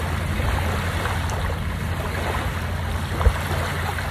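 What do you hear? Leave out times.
Small waves washing onto a sandy shore in a steady surf wash that swells now and then. Wind rumbles low on the microphone throughout.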